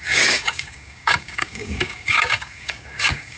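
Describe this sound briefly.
Hand digging in dump fill around a buried jug: irregular sharp clicks, knocks and scrapes as a hand tool and gloved hands work through dirt and debris.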